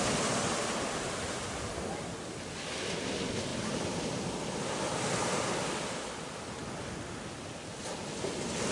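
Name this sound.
surf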